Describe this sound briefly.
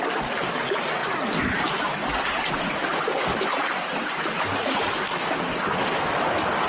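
Kayak paddles dipping and pulling through calm sea water, blades splashing and dripping with each stroke, in a steady wash of water sound.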